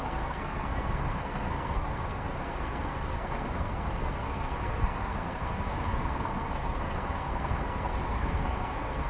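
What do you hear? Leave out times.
Steady low rumble of road vehicles idling, with a faint steady tone above it.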